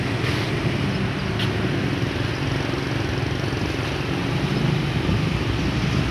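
Steady low rumbling background noise, even in level throughout, with no distinct events.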